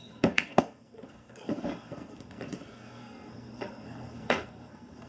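Handling noise: a scattered series of sharp knocks and clicks as things are set down and moved about, a quick cluster of three near the start and single ones later, over a faint steady hum.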